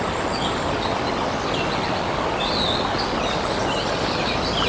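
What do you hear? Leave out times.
Outdoor ambience of steady background noise with small songbirds chirping on and off throughout.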